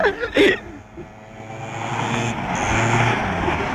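Small quad bike engine revving as it slides around on loose dirt, the tyres hissing on the ground, growing steadily louder as the quad comes close near the end. A brief burst of voice in the first second.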